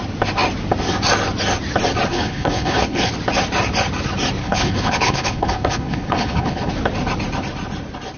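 Pencil lead scratching on paper in short sketching strokes, with small sharp taps of the tip landing on the page, from a mechanical pencil drawing a cat's face. The scratching fades in at the start and stops shortly before the end.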